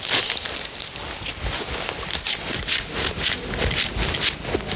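Masking tape dabbed onto a carpet and pulled away by a rubber-gloved hand to pick up small pieces of broken glass: a faint run of irregular crackles and ticks.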